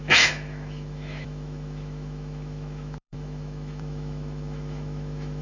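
Steady electrical hum and hiss of the recording, with one short, loud burst of breathy noise under half a second in and a brief dropout about three seconds in where the sound cuts out.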